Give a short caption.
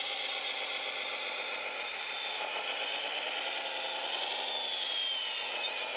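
1/14-scale RC hydraulic wheel loader running, its motor and hydraulic whine mixed with an engine sound that rises and falls in pitch repeatedly as it drives and works the bucket.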